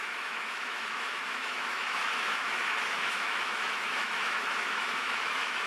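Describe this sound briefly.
A large audience applauding: dense, steady clapping that holds at an even level throughout.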